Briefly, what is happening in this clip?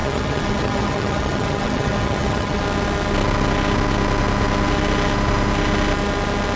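Steady hiss and electrical hum of an old videotape transfer.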